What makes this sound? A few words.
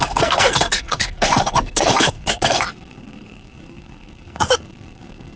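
cough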